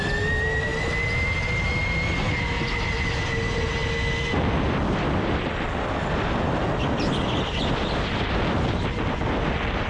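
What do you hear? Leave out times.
Go-kart driving at speed, heard from the driver's seat.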